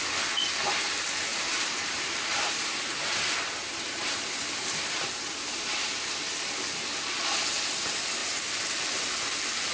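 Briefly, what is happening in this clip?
Flaked salted cod with onions and sweet peppers sizzling in oil in a pan.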